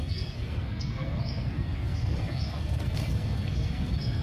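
Outdoor ambience: a steady low rumble with a short, high, rising chirp repeating about every half second to a second.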